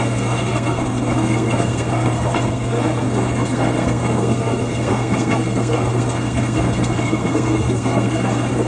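Samsung WF45N5300AW front-load washer tumbling its drum, with water sloshing and splashing inside during a wash cycle, over a steady low hum.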